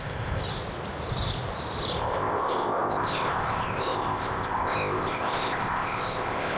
ambient chicharras crickets fire-crackers pines field-recording ambience ambient mediterranean summer nature ambiance birds wind windy trees field-recording countryside mediterranean road
Sound hunter from Valencia, Spain